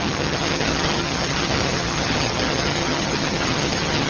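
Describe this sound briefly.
Rushing creek cascading in whitewater over boulders.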